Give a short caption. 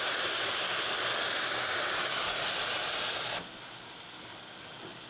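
Seasoned meat stock poured into a hot pot of greens.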